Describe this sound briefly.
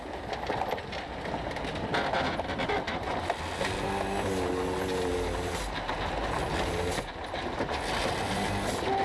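Loaded Volvo FH16 log truck rolling down a gravel mountain track, a loud, steady rumble and rattle of the rig. A wavering squeal rises over it a few times.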